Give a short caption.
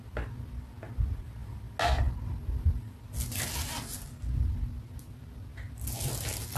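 Hard plastic toy pieces, a clear plastic case and a pink plastic toy handbag, handled and set down on a tabletop: a few sharp clicks and knocks.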